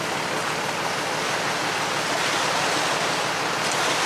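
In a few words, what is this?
waves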